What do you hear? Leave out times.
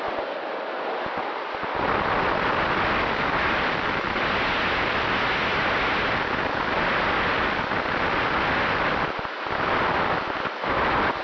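Loud wind noise on the onboard camera's microphone of a Sonicmodell Mako flying wing in flight, with a faint steady whine from its electric motor and propeller underneath.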